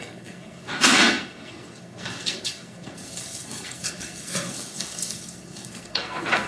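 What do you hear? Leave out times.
Handling sounds as a folding step ladder is set up and a lampshade is lifted and fitted.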